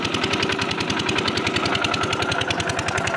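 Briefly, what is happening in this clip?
Small diesel water-pump engine being hand-cranked into life.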